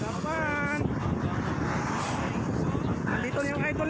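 Wind rushing over the microphone and highway traffic noise while riding a bicycle, with a voice calling out briefly about half a second in and again near the end.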